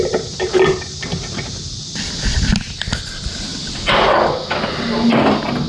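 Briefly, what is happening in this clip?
Irregular metal clinks, knocks and rattles of engine-bay parts being handled and refitted under a truck's hood.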